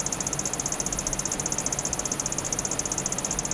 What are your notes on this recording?
an air conditioning unit makes a sharp rattle which spreads around among the apartment buildings and can be heard from long distances. there are dozens of such units in the area. their noise competing with crickets, pouring over the silence of summer night.